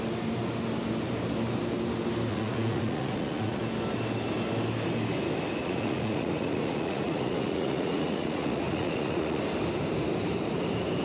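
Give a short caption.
R160A subway train with Alstom propulsion pulling out of the station and running past.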